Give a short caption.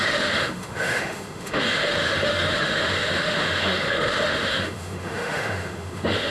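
Water bubbling in the glass base of a Muvo 502 Nano stainless-steel hookah as smoke is drawn through the hose: three long pulls.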